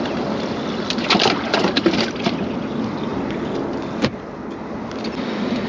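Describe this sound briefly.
Steady wind-and-water noise on a fishing boat.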